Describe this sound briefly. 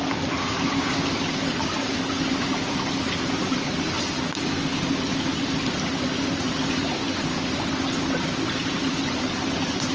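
Steady sound of running water, with a few sharp crackles from the wood campfire, the loudest one late on.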